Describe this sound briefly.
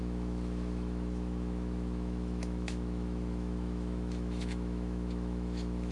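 Scissors snipping craft foam.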